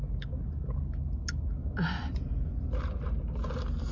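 Small close-up drinking and handling sounds from sipping through a straw from a fountain-drink cup: scattered light clicks and a short scraping rustle about two seconds in, over a low steady hum.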